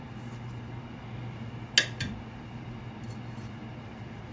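Metal kitchen tongs clink sharply against metal about two seconds in, with a smaller click just after, while baked buns are being moved from a grill drawer onto an enamel plate. A steady low hum runs underneath.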